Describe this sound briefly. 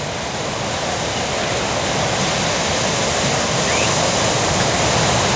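Ocean surf breaking: a steady rush and roar of waves and whitewater.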